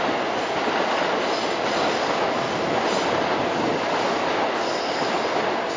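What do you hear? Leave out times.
Electric commuter trains passing on the tracks below, among them a yellow-striped JR Chūō-Sōbu Line train.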